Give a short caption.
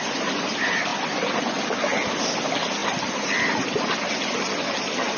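Shallow river water flowing and trickling over sand, steady throughout.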